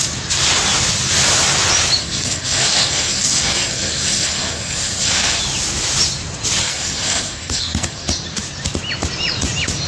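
Hands crumbling and rubbing dry, gritty grey dust on a floor: a soft scratchy crunching that swells and fades in waves. In the last three seconds about a dozen sharp taps follow as the fingers strike the powder.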